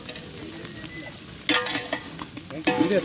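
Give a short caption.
A metal spatula stirring goat tripe and intestines (boti) frying in a large metal pot. It scrapes and knocks against the pot several times, each knock ringing briefly, over a faint sizzle.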